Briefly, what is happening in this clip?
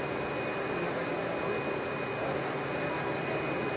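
Wohlenberg MCS-3 guillotine paper cutter's motor running steadily with the machine switched on: an even mechanical hum with a constant high whine over it.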